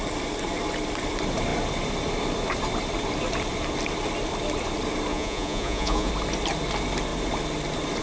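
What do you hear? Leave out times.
Pond water sloshing and trickling as a crowd of koi splash at the surface.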